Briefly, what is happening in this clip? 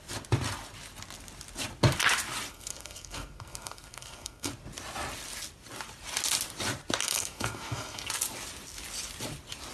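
Hands pressing and squeezing slime, including floam packed with tiny foam beads, giving quiet crackling and popping with scattered sharp snaps.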